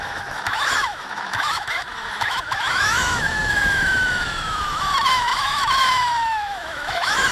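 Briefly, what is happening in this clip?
HPI Blitz radio-controlled short-course truck running on an asphalt street, heard from a camera mounted on the truck: its motor and gears whine, gliding down as it slows and rising sharply as it speeds up again, several times, over a steady rumble of tyres on the road.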